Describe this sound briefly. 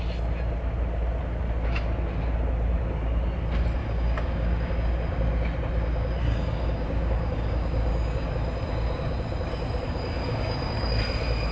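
Train running along the track.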